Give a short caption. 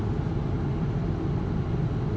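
Steady low cabin noise of a Boeing 777-200 twin-jet in flight, heard from inside the economy cabin: engine and airflow noise with no change in level.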